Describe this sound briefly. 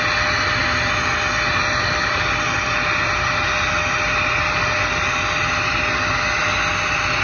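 Steady hiss of a TIG welding arc running the cap pass on a 2-inch carbon steel pipe, with 1/8-inch ER70S-6 filler rod being fed in.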